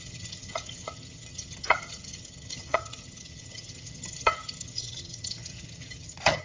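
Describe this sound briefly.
Sliced sausage sizzling in hot oil in a frying pan.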